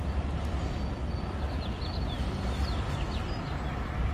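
Outdoor city ambience: a steady low rumble, with a few short high bird chirps about halfway through.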